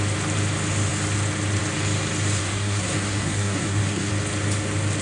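A steady low hum, pulsing evenly, is the loudest sound. Under it is a faint sizzle of grated bottle gourd halwa frying in ghee as it is stirred in a non-stick pan.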